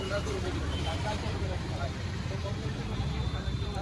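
Voices talking over a steady low rumble of street and traffic noise in a busy market.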